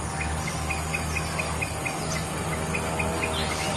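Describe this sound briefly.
Birds calling over a steady low background hum.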